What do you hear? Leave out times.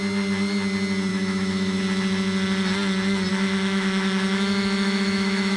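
Quadcopter's four 1050 kV brushless motors with 9x5 HQ props spinning up from rest for takeoff.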